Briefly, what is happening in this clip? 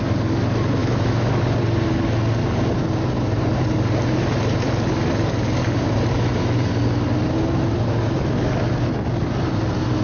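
Four-wheeler ATV engine running steadily, heard from on board while riding a dirt trail.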